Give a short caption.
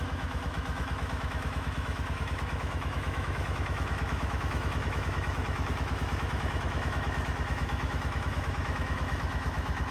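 Diesel engine of a homemade three-wheeled công nông dump truck, the '36' engine, chugging with rapid, even firing pulses as it hauls a full load of soil.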